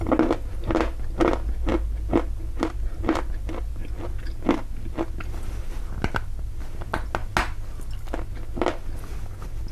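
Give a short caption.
Lumps of edible chalk and clay being bitten and chewed: an irregular run of sharp, crisp crunches and cracks, some louder than others.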